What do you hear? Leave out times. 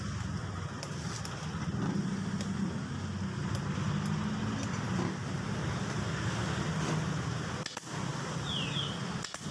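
Steady rumble of motor traffic and engines.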